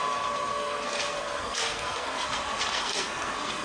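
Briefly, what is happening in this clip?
Ecovacs Deebot M80 Pro robot vacuum running with a steady whine over its motor hum, and a few sharp knocks at irregular intervals. This is the terrible noise it made when running, which the owner blames on a failing main roller brush motor.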